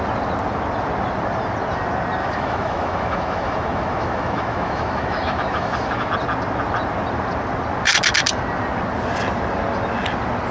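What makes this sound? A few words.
camera shutter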